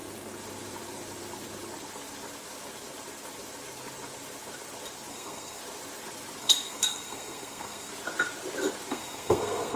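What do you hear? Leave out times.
Crockery and cutlery clattering.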